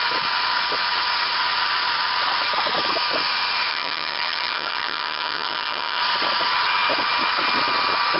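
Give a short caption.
Handheld Conair hair dryer running steadily, a rush of air with a constant high whine, blowing heat onto a plastic car bumper cover to soften it so the dent can be pushed out.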